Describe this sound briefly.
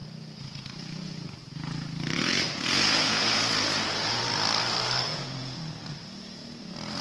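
Honda TRX450R quad's single-cylinder four-stroke engine running through a Two Brothers aftermarket exhaust as it is ridden around. The engine revs up and down over and over, with several sharp blips of throttle and a few longer pulls at higher rpm.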